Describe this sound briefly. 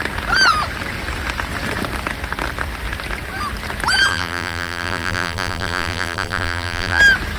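Steady rain falling on lake water.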